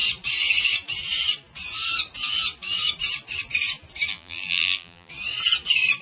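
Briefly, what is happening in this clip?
Peregrine falcon calling with loud harsh screams.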